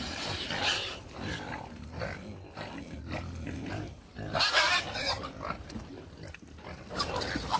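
A group of pigs grunting and squealing in irregular bursts, the loudest squeal about five seconds in, as they crowd toward a bucket of feed being poured to them.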